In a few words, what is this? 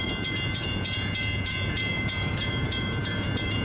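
crossing bell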